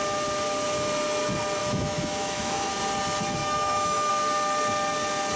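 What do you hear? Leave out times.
Four-spindle CNC router with rotary axes cutting spiral shapes into square blanks turned in chucks: the spindles whine at several steady high pitches over rough, uneven cutting noise.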